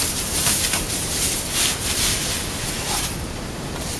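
Soft plastic wrapping bag crinkling and rustling in a series of swells as a camera body is pulled out of it. The rustle dies down about three seconds in.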